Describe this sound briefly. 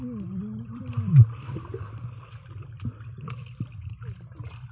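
Underwater sound picked up by a camera sealed in a homemade waterproof housing in a swimming pool: a steady low muffled rumble with gurgling, bubbling and small clicks.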